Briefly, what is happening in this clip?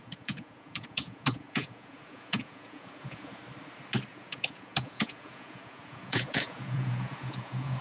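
Typing on a computer keyboard: irregular key clicks in short runs.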